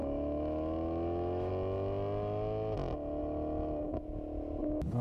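Maserati V8 engine accelerating hard, its pitch rising for about three seconds, then dropping sharply at an upshift and pulling on in the next gear.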